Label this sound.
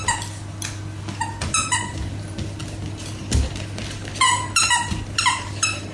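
squeaky toy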